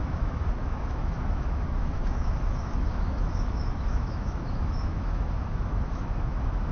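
Low rumbling wind on the microphone, with a small bird twittering faintly and high-pitched for a few seconds in the middle.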